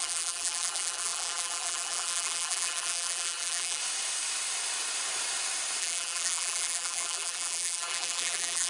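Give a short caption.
Oxy-fuel cutting torch on a circle-cutter attachment hissing steadily as it cuts through steel plate.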